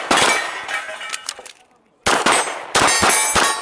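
Rapid handgun shots, each with a sharp report and ringing tail, mixed with the clang of steel knock-down targets being hit. The firing pauses briefly about one and a half seconds in, then resumes.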